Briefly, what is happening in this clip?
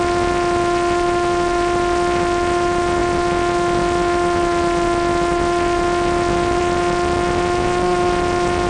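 FPV model aircraft's motor and propeller running as a steady whine over a steady hiss.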